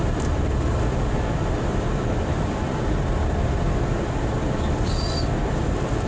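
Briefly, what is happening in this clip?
Steady low mechanical rumble, like a nearby engine or machine running.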